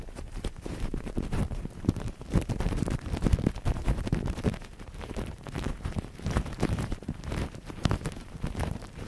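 Fingertips dabbing and squishing white spray foam on a plastic-wrapped microphone at close range: dense, irregular crackling and popping, with soft squelches.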